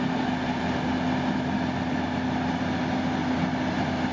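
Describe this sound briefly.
John Deere 9520 4WD tractor's 12.5-litre six-cylinder diesel engine running steadily, its deep note shifting slightly now and then.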